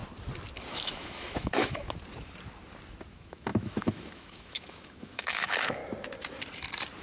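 Hard plastic wobbler lures clicking and rattling in a clear plastic tackle box as it is handled, with jacket sleeves rustling. The sharpest clacks come about one and a half seconds in and again around five seconds in.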